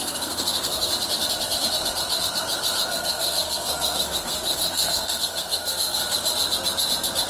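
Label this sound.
steam locomotive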